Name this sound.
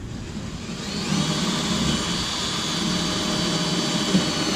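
drill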